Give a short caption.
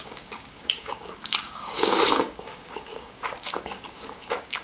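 Wet mouth sounds of eating: chewing and lip smacks.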